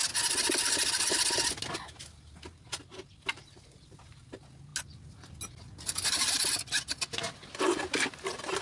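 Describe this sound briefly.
Hacksaw cutting through a steel wire set in concrete: rasping back-and-forth strokes in three spells, with pauses between them.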